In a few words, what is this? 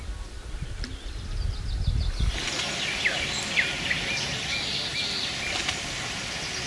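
bird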